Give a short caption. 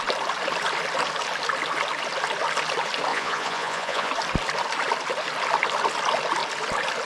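Small, shallow rocky creek running over stones in a steady trickling babble, with a few faint low knocks here and there.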